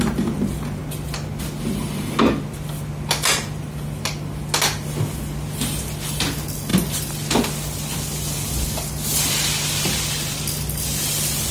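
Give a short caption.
Short-nap paint roller on an extension pole rolling emulsion paint onto a wall for the first coat.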